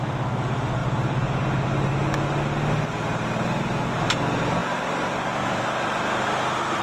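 Car engine and road noise heard inside a moving Oldsmobile Cutlass's cabin. A steady engine drone drops away about three seconds in. Near the end a louder rush of tyre noise builds as the Subaru Impreza slides sideways across the road.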